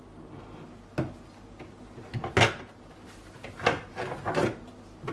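Plastic knocks and clatters of a Beko fridge's shelves, drawer and the bottles in it being handled. There are a handful of separate bumps and rattles, the loudest a little before the middle.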